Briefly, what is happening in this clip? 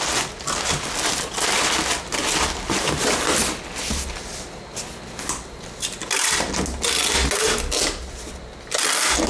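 Kraft honeycomb paper wrap and a cardboard shipping box rustling and crinkling as a wrapped order is tucked in and the flaps are folded.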